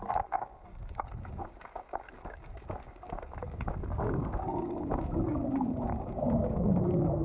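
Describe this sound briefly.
Muffled underwater noise picked up through a waterproof camera housing during night spearfishing.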